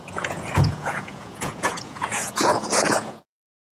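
Headrests being unclipped and pulled out of pickup-truck seats: a run of small clicks, knocks and rustles, busiest near the end, that cuts off to silence about three and a half seconds in.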